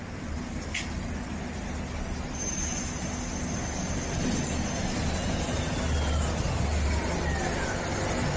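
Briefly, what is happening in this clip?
Street traffic.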